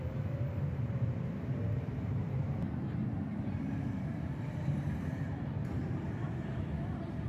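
Steady low roar of heavy city traffic, with crowd chatter over it.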